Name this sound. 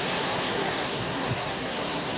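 rain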